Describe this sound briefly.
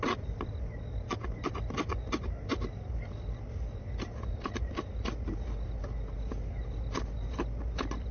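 Knife chopping onion and carrot: irregular sharp knocks, at times several in quick succession, over a steady low hum.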